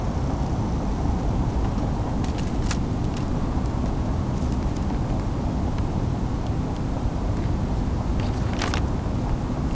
bills on a fence fluttering in the wind, young couple passes by
the city, the country & me: february 2, 2012
Berlin, Germany, 2 February